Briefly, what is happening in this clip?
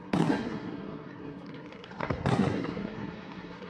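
Aerial firework shells bursting.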